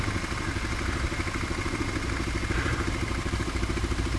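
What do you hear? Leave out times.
Quad (ATV) engine running steadily at low revs as it wades through deep water.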